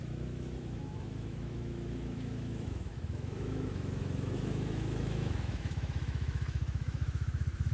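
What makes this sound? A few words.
engine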